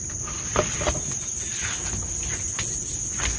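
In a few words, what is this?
corn husk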